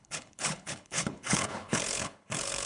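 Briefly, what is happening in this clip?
Cordless impact driver running a lag bolt through a steel TV-mount bracket into the wall in repeated trigger bursts: a quick string of short bursts.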